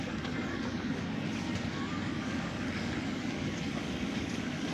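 Steady low rumble and hiss of a Boeing 767-300 airliner cabin at the gate during boarding, the noise of the aircraft's air-conditioning and running systems.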